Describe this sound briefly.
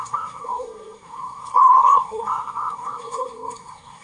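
Local zebra dove (perkutut) singing in full voice.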